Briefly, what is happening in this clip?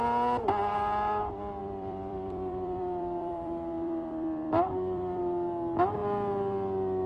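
Kawasaki ZX-25R's 249 cc inline-four running through a Leo Vince GP Corsa Evo short full-system exhaust, heard from the rider's seat. It jumps and drops in pitch through gear changes.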